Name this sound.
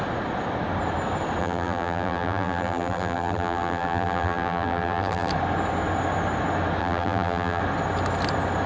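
truck engine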